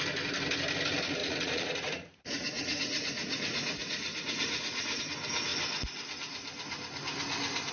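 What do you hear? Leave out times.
A wood lathe spins a faceted blank of green, wet wood with a low motor hum and a couple of small clicks.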